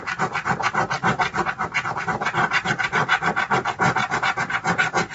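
Fingernail scratching the silver coating off a paper scratch card in quick, even back-and-forth strokes, several a second.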